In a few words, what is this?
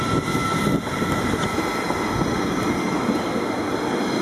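train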